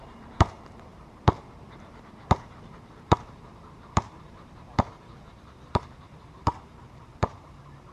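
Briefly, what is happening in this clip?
Basketball dribbled on a hard court surface.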